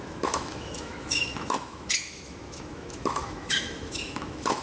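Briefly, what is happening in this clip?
Tennis balls being hit with a racket and bouncing on a hard court during forehand practice.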